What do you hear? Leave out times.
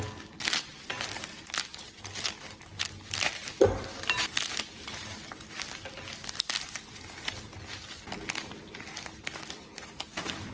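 Blocks of PNP gym chalk crushed and crumbled by hand in a glass bowl: dense, irregular crunching and crackling.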